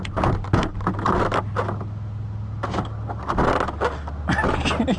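A car's interior door handle is pulled again and again, giving a run of irregular clicks and rattles while the door stays shut: it will not open from inside. A steady low hum from the car runs underneath.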